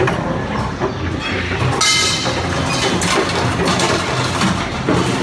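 CNC wire-bending machine working: a loud metallic clank with a ringing tail about two seconds in, then lighter clinks and knocks at irregular intervals over a steady low hum.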